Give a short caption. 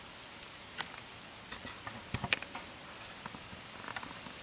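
Knife blade shaving curls down a wooden stick to make a feather stick: scattered scraping cuts and small clicks.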